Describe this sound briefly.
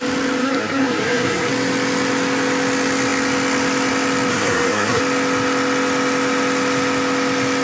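Pressure washer running steadily: the pump motor holds one steady hum under the hiss of the high-pressure water jet on the wall.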